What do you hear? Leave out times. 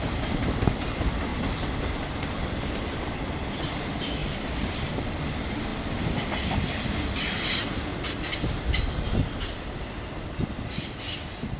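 Double-stack intermodal freight cars rolling past with a steady rumble and wheel clatter.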